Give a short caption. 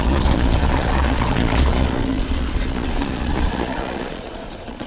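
Wind rushing over the camera microphone and the tyres of an Ibis Ripmo AF mountain bike rolling over a dirt singletrack at speed.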